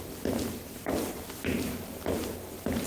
Footsteps stone + sneaker
High sneakers on a stone floor with a nice large reverb. Men walking. Foley for stone, rock, concrete, cement, hard floor of a big room. Mono recorded with sgh-6 on h5.
cement, concrete, feet, floor, foley, foot, footstep, footsteps, ground, hard, rock, step, steps, stone, walk, walking